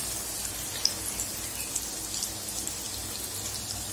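Hot oil sizzling faintly in a kadai as food fries, a soft steady hiss with a few small pops.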